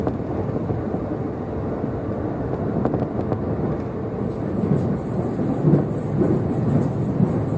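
Joban Line train running along the track, heard from inside the passenger car: a steady low rumble of wheels on rail. A thin high hiss joins about halfway through.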